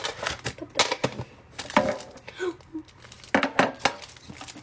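Foil pack wrapper crinkling and crackling in the hands, with irregular sharp clicks and rustles of handling as the pack comes out of its tin.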